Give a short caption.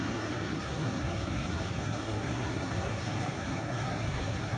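Claas Lexion combine harvester working in wheat: a loud, steady drone of engine and threshing machinery under load.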